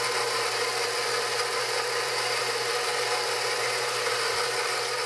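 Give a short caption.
KitchenAid stand mixer running steadily, its flat beater turning through batter in a stainless steel bowl.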